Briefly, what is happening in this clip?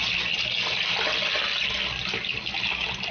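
Running water splashing hard into a plastic bowl of raw meat pieces as they are washed.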